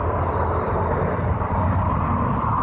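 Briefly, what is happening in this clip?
Steady outdoor background noise.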